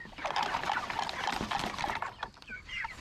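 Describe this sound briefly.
Chicken feed poured from a plastic bucket into a PVC-pipe trough feeder.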